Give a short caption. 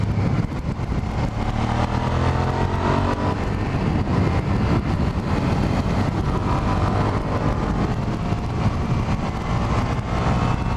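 Stock 2003 Suzuki SV650S's 645 cc V-twin engine under hard riding, rising in pitch several times as it accelerates out of corners, heard from inside the rider's helmet.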